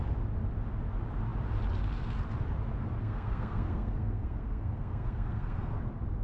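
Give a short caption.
A car driving on a rain-wet road: steady low road and engine rumble, with swells of tyre hiss on the wet surface rising and fading several times as other vehicles pass.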